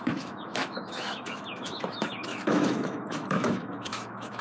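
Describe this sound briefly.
A basketball being dribbled and played.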